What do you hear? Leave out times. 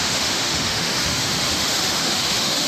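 Rough sea breaking against a stone shore ledge and washing across it.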